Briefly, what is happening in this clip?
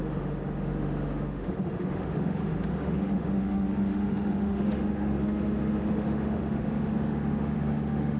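Car engine running and tyre noise, heard from inside the cabin while driving.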